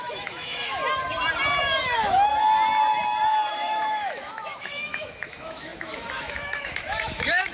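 Poolside crowd cheering on swimmers in a race: many overlapping voices shouting, with long drawn-out yells, growing louder near the end.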